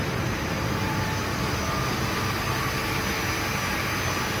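YANG EAGLE 450 CNC horizontal machining center running with its spindle turning and coolant spraying in the work area: a steady, unbroken machine noise with a low hum.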